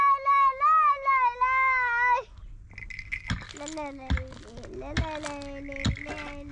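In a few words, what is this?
child singing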